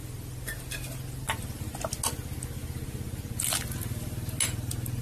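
Dishes and utensils handled while food is served: a few sharp clicks, the loudest about two-thirds of the way through, and a brief scrape, over a low steady hum.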